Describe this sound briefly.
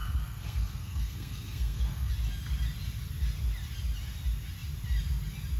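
Outdoor ambience with a low rumble throughout.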